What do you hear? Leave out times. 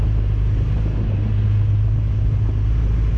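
BMW touring motorcycle engine running under way, its low note shifting in pitch a few times.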